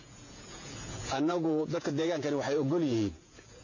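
A man speaking for about two seconds in the middle. Before and after his words there is a steady hiss of background noise, which rises in level during the first pause.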